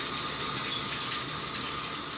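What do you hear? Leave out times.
Bathtub faucet running.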